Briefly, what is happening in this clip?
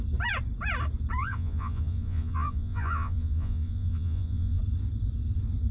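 Newborn puppies whimpering and squealing in short, high calls that rise and fall, in two bouts.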